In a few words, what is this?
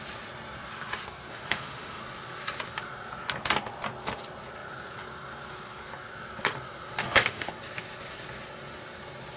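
heat gun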